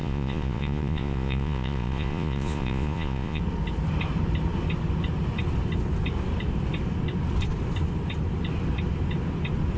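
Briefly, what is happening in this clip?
Steady drone of a Renault Magnum truck's diesel engine and road noise, heard from inside the cab while cruising on the motorway, with a faint thin whine held at one pitch.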